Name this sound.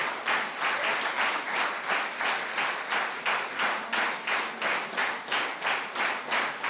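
audience applause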